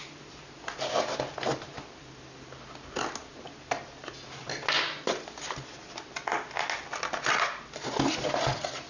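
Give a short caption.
Cardboard packaging being handled and opened: an inner kraft-card box slid out of its sleeve, set down and its tuck flap pulled open, making irregular scrapes, rubs and small sharp clicks.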